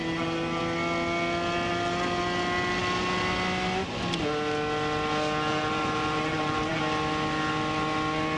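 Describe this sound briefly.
BMW Z4 M Coupé's 3.2-litre straight-six at full throttle, heard from inside the cabin.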